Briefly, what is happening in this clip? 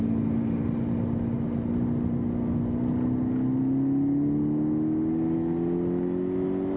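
Volkswagen Golf GTI Edition 35's turbocharged 2.0-litre four-cylinder engine, heard from inside the cabin, pulling hard through a gear with its pitch climbing steadily.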